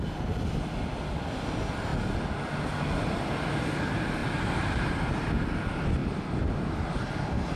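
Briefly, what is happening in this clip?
Airbus A319 jet airliner taxiing, its twin turbofan engines running at low taxi power: a steady rushing noise with a faint whine.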